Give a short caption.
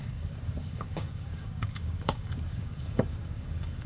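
Eating by hand from steel platters: scattered soft clicks and taps of fingers and rice against the metal, with a low steady hum underneath.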